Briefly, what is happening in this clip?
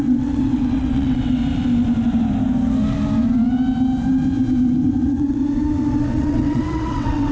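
Racerstar BR2205 2300kv brushless motors of a 5-inch FPV race quad whining, the pitch rising and falling with the throttle, over a rumble of wind on the onboard camera.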